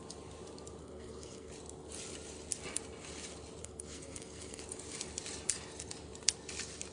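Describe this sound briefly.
Wood fire crackling in a small brazier, with irregular sharp pops and snaps, while split firewood is handled and laid on it.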